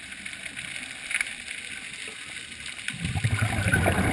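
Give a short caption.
Underwater rumble of a scuba dive, with a diver exhaling through a regulator.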